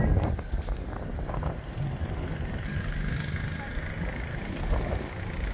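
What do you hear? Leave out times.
Road vehicle travelling, heard as a low rumble with wind buffeting the microphone.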